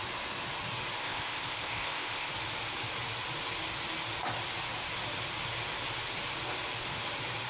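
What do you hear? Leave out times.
Grated carrot, beetroot and peas sizzling in hot oil in an aluminium kadai, a steady hiss.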